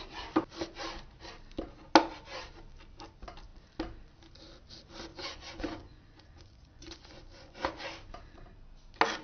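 Knife sawing through raw lamb neck meat on a plastic cutting board: a rasping scrape of the blade with irregular knocks as the edge meets the board, the sharpest about one and a half seconds in.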